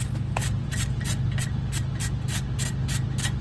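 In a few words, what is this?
ratchet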